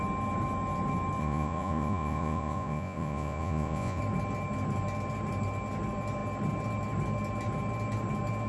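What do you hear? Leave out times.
CO2 laser engraver running while it engraves wood: a steady machine hum with high, even whining tones from its motors and fans.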